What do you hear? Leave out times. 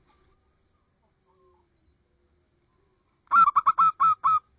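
Zebra dove (perkutut) cooing.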